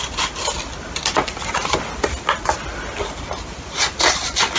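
Scissors snipping card: faint, crisp snips, a few at a time at irregular intervals.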